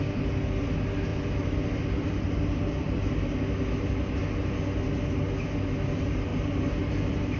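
CFR Class 41 (060-EA) electric locomotive standing under power with its cooling blowers and transformer running. A steady hum with several held tones that does not change.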